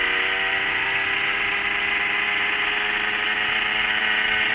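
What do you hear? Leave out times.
Yamaha TZR50 moped's two-stroke engine heard on board while riding.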